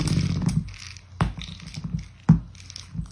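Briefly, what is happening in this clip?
A dog knocks a plastic wobble toy across a wood floor, making a string of irregular knocks and rattles.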